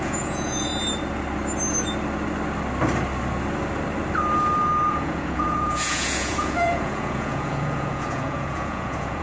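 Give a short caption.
Front-loading garbage truck's diesel engine running as the truck moves up and lifts a dumpster over its cab.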